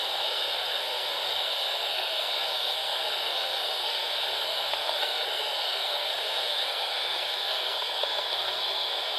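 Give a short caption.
Bat detector giving a steady hiss.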